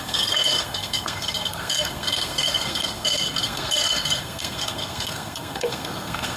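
Metal spoon stirring instant hot chocolate powder into hot water in a plastic camping cup, clinking against the cup's sides in irregular short taps.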